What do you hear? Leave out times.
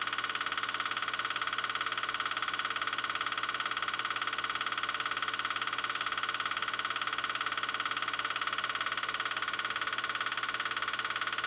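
8mm film projector running steadily, an even mechanical whir that does not change.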